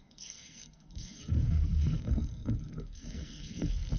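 Spinning reel being cranked while a hooked fish is fought from a kayak, with uneven low knocks and rumble from movement against the hull starting about one and a half seconds in.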